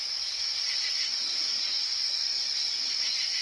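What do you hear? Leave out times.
Chorus of night insects trilling steadily, a continuous high-pitched sound.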